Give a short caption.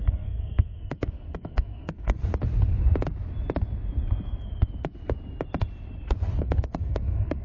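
Aerial fireworks barrage: rapid, overlapping bangs and cracks of bursting shells over a continuous low rumble, with whistling shells giving slowly falling whistles again and again.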